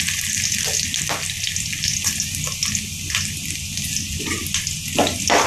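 Chopped garlic sizzling in hot sesame oil in a kadai along with fennel seeds and curry leaves: a steady crackling hiss with scattered sharp pops.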